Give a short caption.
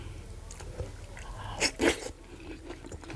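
Close-miked eating sounds of fufu with vegetable soup: wet chewing, mouth noises and the squish of soft fufu worked by hand in the soup.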